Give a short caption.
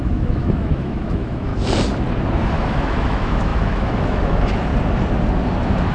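Outdoor town street ambience: a steady low rumble that grows slightly louder.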